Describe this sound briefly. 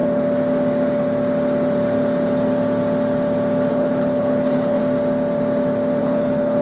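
Crownline CR 250 cruiser's engine running under way, heard from inside the cabin behind the windshield.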